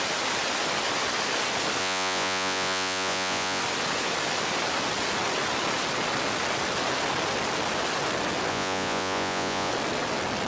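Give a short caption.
Steady rush of wind and engine noise picked up by the onboard microphone of an open-wheel race car at speed.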